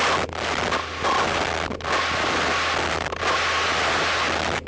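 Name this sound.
radio static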